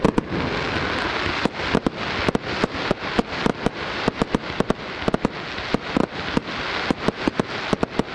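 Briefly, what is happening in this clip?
Fireworks display: a rapid, unbroken barrage of bangs and pops from shells and comets being fired and bursting, over a continuous crackling rush.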